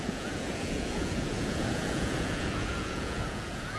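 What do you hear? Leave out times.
Ocean surf.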